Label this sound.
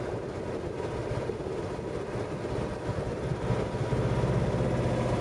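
boat engine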